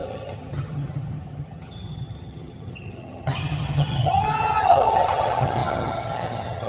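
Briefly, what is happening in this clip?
Volleyball being struck by hands in an echoing sports hall, a few sharp smacks. Players shout loudly.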